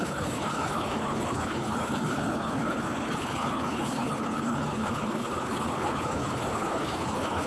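Propane gas torch burning with a steady, loud rushing flame as it is played over a wire-mesh cage to disinfect it.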